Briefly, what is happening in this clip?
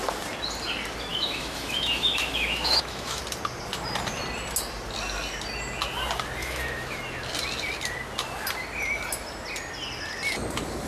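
Irregular sharp clicks and knocks from climbing gear as a climber ascends a rope, with birds chirping in the background.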